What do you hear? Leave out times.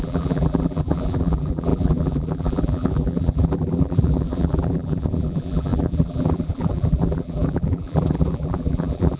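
Wind buffeting the microphone of a camera on a moving BMW R1200GS, with its boxer twin engine running underneath.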